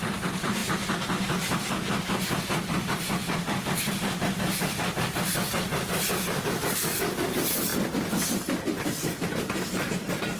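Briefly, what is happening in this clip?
GWR Modified Hall class 4-6-0 steam locomotive 'Witherslack Hall', a two-cylinder engine, working a passenger train away from a station.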